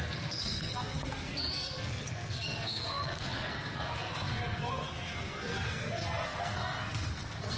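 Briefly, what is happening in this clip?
Dodgeballs thrown during play, thudding and bouncing on the hard court floor several times at irregular moments, with players' voices calling out in an echoing sports hall.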